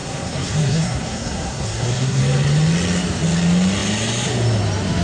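Turbo-diesel engine of a Suzuki Samurai trial 4x4 revving hard under load as it climbs an obstacle, the revs rising in several surges.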